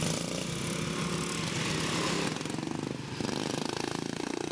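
Several racing lawn mowers' small engines running hard as they race past, the engine note shifting and dipping briefly a little past the middle.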